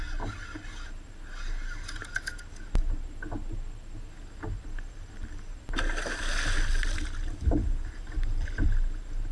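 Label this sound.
water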